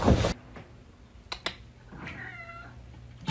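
A cat meowing once, softly, in a short drawn-out call, after two faint clicks. Around it, a second of rustling noise at the start and a sudden burst of loud noise near the end.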